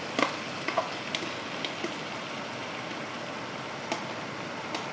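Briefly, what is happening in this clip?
Tomato and onion sauce sizzling steadily in a frying pan.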